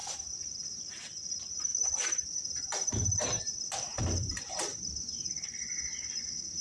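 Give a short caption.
Steady high-pitched insect chirring, with a few soft low thumps and faint clicks scattered through.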